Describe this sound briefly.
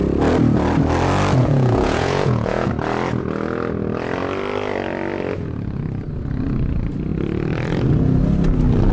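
Four-wheel-drive ATV engines revving hard, the pitch rising and falling again and again as the quads churn through mud and sand.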